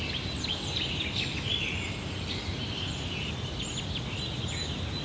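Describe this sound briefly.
Morning nature ambience: many small birds chirping and twittering throughout, faint, over a steady low background rumble.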